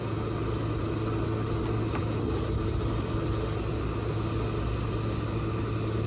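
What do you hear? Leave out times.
Boat motor running steadily at low speed, a constant low hum.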